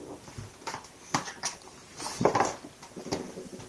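Baby slapping hands on a plastic high-chair tray: a handful of short, sharp slaps spread across a few seconds, the loudest about two and a half seconds in.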